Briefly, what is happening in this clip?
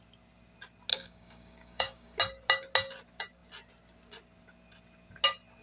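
Eating sounds: a metal spoon clinking and scraping on a ceramic plate, with chewing and mouth clicks. The clicks come scattered.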